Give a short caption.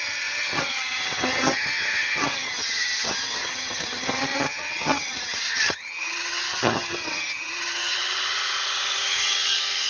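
Corded rotary tool with a cut-off wheel, running at a steady high whine.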